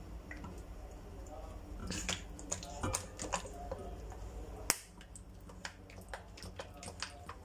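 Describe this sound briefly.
Scattered clicks and light taps as cooking oil is poured from a plastic bottle onto raw sliced onions in an aluminium pot.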